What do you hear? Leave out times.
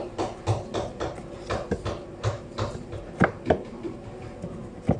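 Kitchen knife cutting through sushi rolls and knocking on the cutting board.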